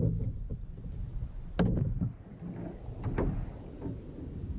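Hollow knocks and thumps on a plastic paddle boat as a person shifts about in it, three sharp ones standing out: near the start, just under two seconds in, and a little after three seconds. A low rumble runs underneath.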